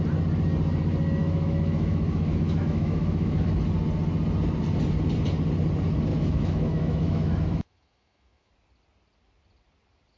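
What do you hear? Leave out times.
Diesel railcar running, heard from inside the passenger cabin.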